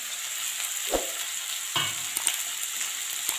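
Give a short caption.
Cauliflower florets being lightly fried in hot vegetable oil in a nonstick frying pan: steady sizzling, with knocks and clatter as the florets are dropped in and pushed about.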